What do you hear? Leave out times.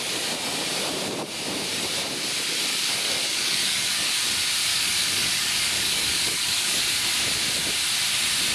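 Compressed air hissing steadily into a 20.8R38 tractor inner tube as it inflates.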